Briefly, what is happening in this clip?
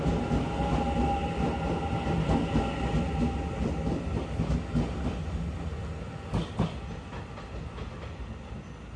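Taiwan Railway EMU900 electric multiple unit pulling out of the station: a steady whine of several tones over the rumble of wheels on the rails.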